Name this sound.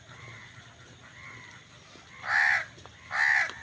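animal call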